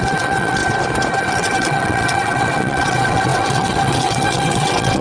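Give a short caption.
Battery e-rickshaw (toto) riding along a rough rural road: its electric drive gives a steady high whine over the rumble and rattle of the body and the road.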